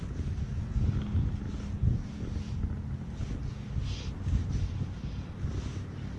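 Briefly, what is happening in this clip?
Wind buffeting the microphone: a gusty low rumble that swells and eases, with a few faint clicks.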